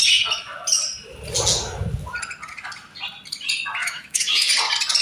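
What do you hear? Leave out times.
Flock of budgerigars chirping and chattering in bursts as they crowd together to feed, with short sharp clicks mixed in.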